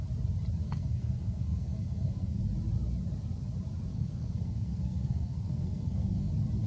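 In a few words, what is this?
background rumble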